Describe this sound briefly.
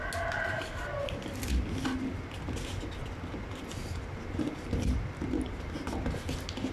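A sheet of paper being folded and creased by hand: faint, scattered rustles, crinkles and soft taps as the fingers press the folds flat.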